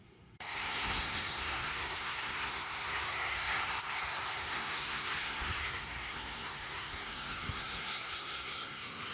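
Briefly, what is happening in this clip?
Corded angle grinder with a cut-off disc cutting through a steel frame.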